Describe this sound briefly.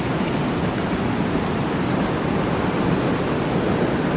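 Water pouring and splashing steadily into a rocky hot-spring pool from a small cascade and a garden hose: an even, unbroken rushing sound.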